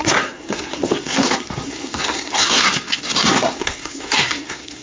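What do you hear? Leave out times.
Plastic shrink wrap being cut and torn off a trading card hobby box and its mini boxes, crinkling in many short, sharp crackles, with cardboard boxes handled and scraped.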